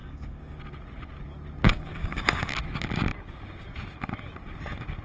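Jeep riding along with a steady low rumble. About two seconds in there is a sharp knock, followed by a second or so of rattling and clatter.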